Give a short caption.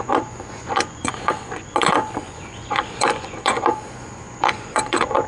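Adjustable wrench clinking on nuts and washers as bolts are snugged up hand tight: quick runs of sharp metal-on-metal clicks with short pauses between turns.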